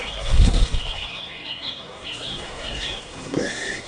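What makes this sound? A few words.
wild boar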